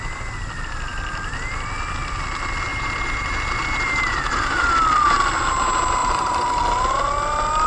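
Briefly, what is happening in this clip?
Model P-40 airplane's motor and propeller whining, the pitch wandering with the throttle as it lands.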